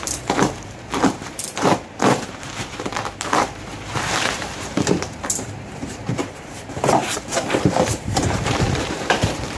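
Parcel packaging being torn open by hand: bubble wrap and packing tape ripped off, then tape on a cardboard box cut and the flaps opened, and near the end a plastic bag crinkled, heard as a string of irregular rips, rustles and crackles.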